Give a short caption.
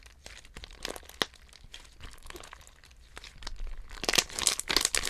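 Thick, soft slime with small beads worked by hand: poked, stretched and pulled apart, giving a run of sharp clicks, pops and crackles.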